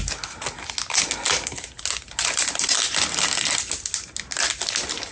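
Foil Pokémon booster pack wrapper crinkling and being torn open by hand: a run of irregular crackles, a little louder near the end.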